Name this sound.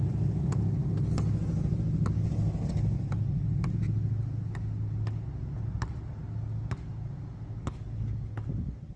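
motor vehicle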